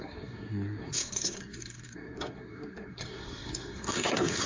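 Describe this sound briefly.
Light metallic clicks and jingling from pliers and treble hooks as a lure is worked out of a northern pike's mouth.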